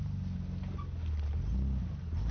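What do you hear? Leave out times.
Off-road 4x4's engine revving hard in repeated bursts, its pitch climbing and dropping.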